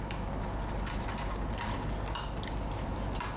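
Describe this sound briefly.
Close-up crunching and crackling from eating and wrapping: dry rice paper sheets and lettuce leaves are handled, and crispy bánh xèo crepe is chewed. The many quick crisp crackles run over a steady low hum.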